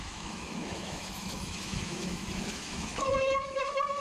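Mountain bike rolling down a muddy woodland trail: a steady rumble of tyres, wind and rattles. About three seconds in, a steady honking tone is held for about a second and a half.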